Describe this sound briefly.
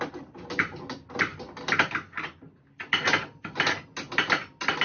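Garage door torsion spring being turned by hand with steel winding bars.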